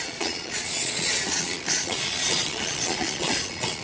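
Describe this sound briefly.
Long container freight train of Koki flatcars passing close by: a steady rumble with wheels clacking irregularly over the rail joints.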